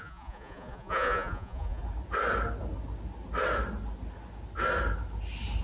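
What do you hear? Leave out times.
A woman's breathing during a prone Pilates back extension.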